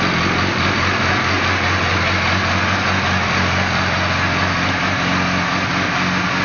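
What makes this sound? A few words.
motorcycle engine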